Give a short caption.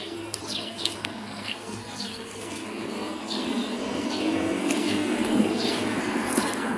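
Small birds chirping and twittering in the trees, many short high calls.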